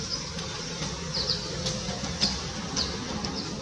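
Outdoor background ambience: a steady low hum with short, high, falling chirps every half second or so.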